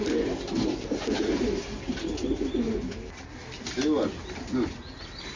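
Domestic pigeons cooing: a low, warbling coo through the first half, then another call about four seconds in.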